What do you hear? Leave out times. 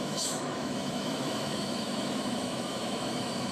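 Hino dump truck's diesel engine running as the truck drives toward and past, growing steadily louder as it nears, with a few sharp clicks along the way.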